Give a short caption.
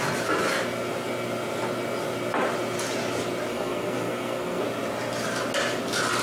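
Twin-gear juicer running with a steady hum.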